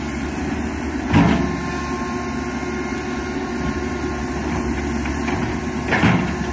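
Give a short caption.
Komatsu PC195 hydraulic excavator's diesel engine running steadily under load while it digs, with sharp knocks and cracks scattered through as the bucket works through soil, roots and branches.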